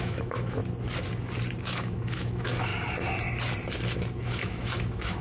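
A fork tossing tuna salad with shredded lettuce and carrots in a bowl: quick, irregular rustling and crunching of the leaves, with one sharper click about three seconds in. A steady low hum runs underneath.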